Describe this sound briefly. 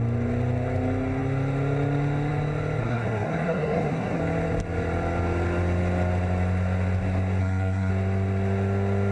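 Suzuki Hayabusa inline-four engine pulling hard under full acceleration.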